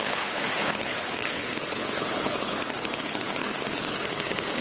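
Small combustion engine of an RC pulling tractor running at high revs, a loud, steady, rapid buzzing, while the tractor is held by its rear wheels.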